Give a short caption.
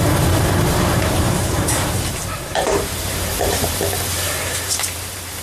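Light clicks and knocks of paint bottles and cups being handled and set down on a work table.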